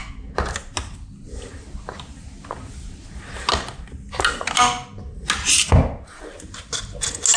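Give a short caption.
Irregular clicks, taps and knocks of an IMSAI kit's front panel being handled: toggle switches and the acrylic plate that holds them being pressed and nudged into line under elastic bands.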